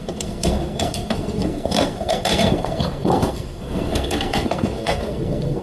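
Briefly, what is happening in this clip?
Irregular clicks, taps and light rattles of hand work on a switch panel: a wire jumper being fitted and its terminal screws tightened with a small screwdriver on a push-button switch contact block in a metal control box.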